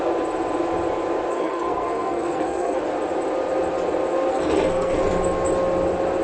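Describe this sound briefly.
Cabin noise inside a Bonluck JXK6120L-NGV natural-gas city bus under way: steady engine and drivetrain running with several whining tones that slowly rise in pitch.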